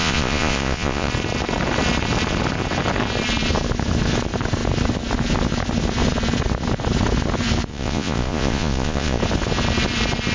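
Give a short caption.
FPV drone's electric motors and propellers whirring, heard from the onboard camera, with wind rushing over the microphone. The whine wavers in pitch as the drone manoeuvres.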